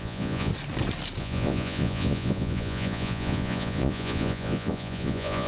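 Wind buffeting the microphone over the uneven rumble and scrape of a dog sled running on snow behind its team.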